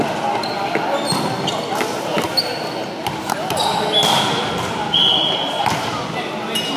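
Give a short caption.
Volleyball being played on a hardwood gym floor: sharp slaps and thuds of the ball being hit and landing, and short high squeaks of sneakers on the court, echoing in a large hall over players' voices.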